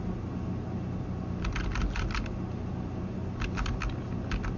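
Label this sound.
computer keyboard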